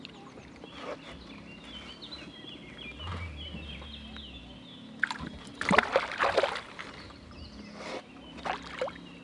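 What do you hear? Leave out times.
Water splashing and sloshing at a small boat on a river, in short bursts.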